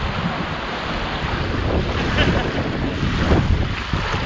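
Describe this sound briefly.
Small waves washing onto a sandy shore, with wind rumbling on the microphone.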